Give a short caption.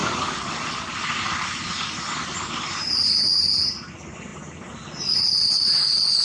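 An insect, such as a cicada, calls with a loud, steady, high buzzing tone.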